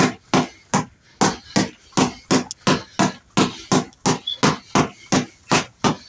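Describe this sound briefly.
Boxing reflex ball on a headband elastic being punched over and over with bare fists.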